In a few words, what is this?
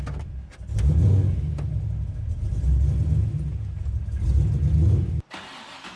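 car engine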